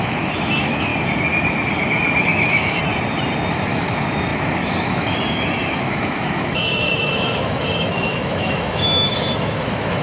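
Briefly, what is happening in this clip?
Steady rushing noise of a river in flood churning past bridge piers, mixed with traffic on the bridge.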